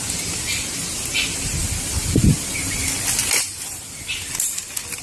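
Precihole NX200 break-barrel air rifle being handled and cocked: a dull knock about two seconds in, then two sharp metallic clicks about a second apart as the barrel is broken and snapped shut for the next shot.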